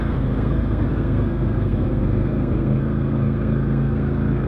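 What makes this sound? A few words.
ATV engine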